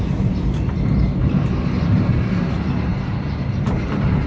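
Steady low rumble and hum inside an enclosed cable car cabin running along its cable, with a few light clicks near the end as it nears a support tower.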